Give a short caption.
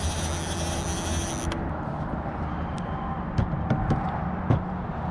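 Steady low rumble of traffic on the road bridge overhead.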